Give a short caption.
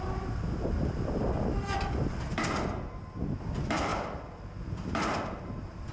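Pile driver hammering a pile.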